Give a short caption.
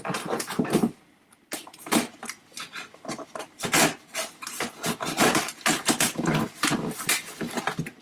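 A cardboard box being cut open with a knife and handled, with irregular scraping and rustling of the cardboard.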